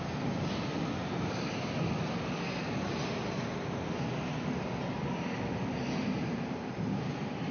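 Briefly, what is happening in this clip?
Hamburg U-Bahn train pulling into an underground station.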